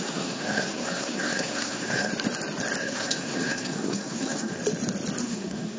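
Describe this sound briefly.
Spinning reel being cranked to wind in line: a fast run of fine clicking from the reel.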